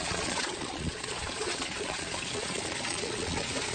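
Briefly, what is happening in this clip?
Spring water running and splashing over rocks while a freshly dug tree root is rinsed in the stream.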